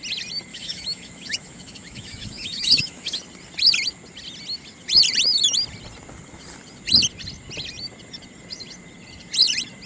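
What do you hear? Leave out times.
Recorded wild duck calls.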